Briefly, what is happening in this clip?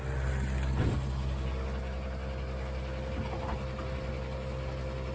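A few clicks and knocks as a diesel nozzle is lifted from the fuel pump and handled.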